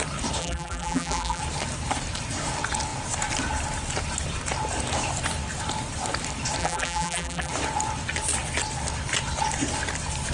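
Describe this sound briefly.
Mother pit bull licking and nuzzling her newborn puppy: irregular wet smacking and licking clicks, with a steady faint hum underneath.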